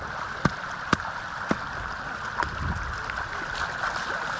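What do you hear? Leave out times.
Shallow floodwater rushing steadily across a road.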